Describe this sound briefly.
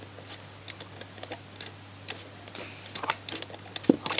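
Rubber loom bands being stretched and hooked onto the pegs of a plastic Fun Loom by hand.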